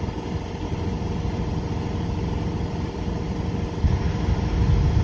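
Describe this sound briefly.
A steady low machine hum.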